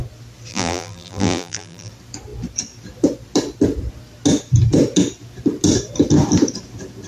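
A flat-blade hand screwdriver turning the mounting screws of a receptacle into a steel electrical box: irregular clicks and scraping of metal on metal, busier and louder in the second half.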